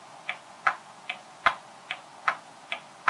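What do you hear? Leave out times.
Ticking of a 100-year-old antique clock.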